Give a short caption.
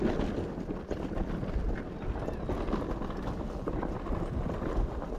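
Mountain bike riding fast downhill on a rough trail: steady wind buffeting the camera's microphone over a low rumble from the tyres, with scattered knocks and rattles from the bike.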